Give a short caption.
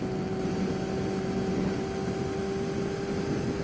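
Yamaha FZR600R's inline-four engine running hard on the road, heard under heavy wind noise on the helmet microphone.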